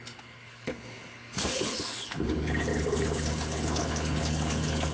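A single sharp click about half a second in, then the faucet is opened and hot water rushes into a stainless-steel sink; a moment later the camper's water pump starts and hums steadily under the running water.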